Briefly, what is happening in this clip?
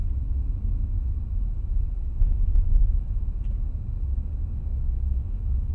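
Steady low road and engine rumble heard from inside a moving car.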